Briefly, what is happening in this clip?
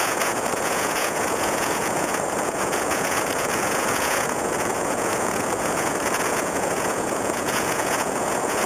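Onboard sound of an electric FPV Raptor RC plane in flight: a loud, steady rush of wind over the camera mixed with the noise of its motor and propeller.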